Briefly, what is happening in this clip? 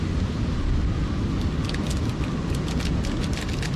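Steady low rumble of wind on the microphone.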